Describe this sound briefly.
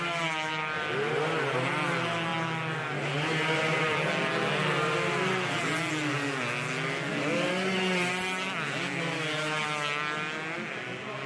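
Several two-stroke underbone racing motorcycles revving hard as a pack rides past, engine notes rising and falling again and again as they accelerate, shift and pass by, many engines overlapping at once.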